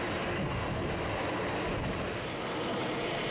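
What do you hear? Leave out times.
Boeing 747-400ERF's jet engines running loud and steady.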